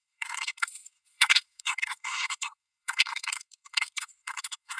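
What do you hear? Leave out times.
Fast-forwarded audio of computer keyboard typing and mouse clicks, pitched up and sounding thin.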